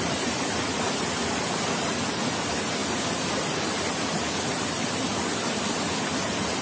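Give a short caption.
Steady rushing of flowing water, with an even high hiss on top.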